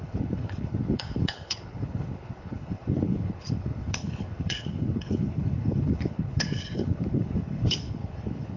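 A spoon clinking and scraping against dishes as a thick cream and corn flake mixture is stirred and scooped, with about a dozen sharp clinks scattered over low, dull handling noise.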